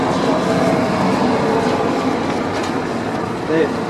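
Steady background noise with indistinct voices mixed in, and a short pitched sound near the end.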